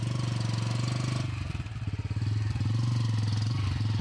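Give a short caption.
Bajaj Pulsar N160's single-cylinder engine revving up and down as the motorcycle is worked slowly through loose dirt and ruts.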